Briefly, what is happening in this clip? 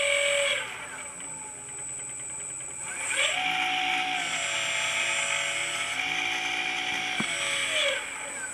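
Turnigy brushless electric motor running from a speed controller, a whine whose pitch glides up, holds at steady steps and drops again as the speed is changed from the phone.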